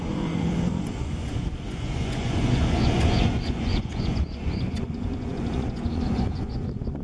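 Wind buffeting the microphone outdoors: a steady low rumble, with a low hum that comes and goes.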